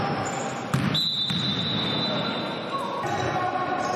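Referee's whistle blown in one long steady blast of about two seconds, stopping play, just after a sharp knock about a second in. Basketball bouncing and players' voices sound under it in a large gym.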